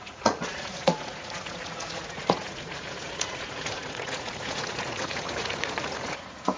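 Eggplant and lentils cooking in a steaming wok, the liquid sizzling and bubbling steadily, with a few sharp knocks about half a second, a second and two and a half seconds in; the sizzle eases near the end.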